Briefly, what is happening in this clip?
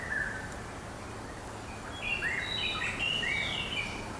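Several birds calling.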